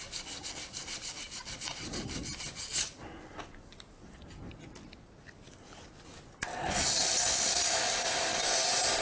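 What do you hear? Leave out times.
Sanding pads rubbing on an olive wood pen blank spinning on a lathe.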